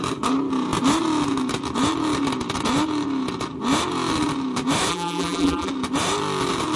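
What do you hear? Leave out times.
C5 Corvette's V8 blipped over and over as it pulls away.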